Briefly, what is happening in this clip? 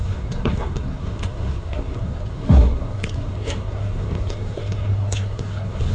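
Close-miked chewing of spicy noodles and vegetables.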